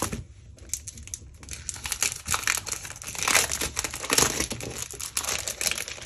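Crinkling and rustling as a pack of specialty scrapbook paper is handled and its sheets are sorted through, irregular crackles that are busiest in the middle.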